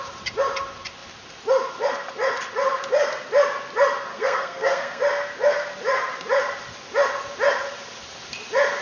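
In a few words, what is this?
dog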